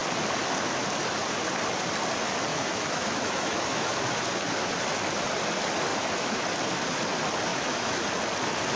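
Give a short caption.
Shallow rocky mountain stream running over boulders and stones, a steady water noise.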